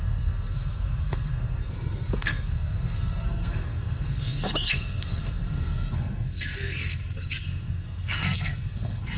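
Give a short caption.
Outdoor forest ambience.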